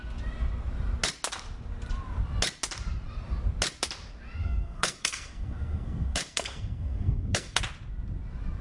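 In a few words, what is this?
airsoft pistol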